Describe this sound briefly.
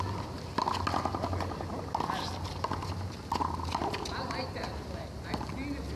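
One-wall handball rally: a small rubber ball is slapped by hand and smacks off the concrete wall again and again, with sneakers moving on the court and players' voices.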